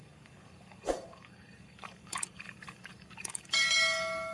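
A few light clicks and knocks, then a bell-like ding about three and a half seconds in that rings on and fades over more than a second.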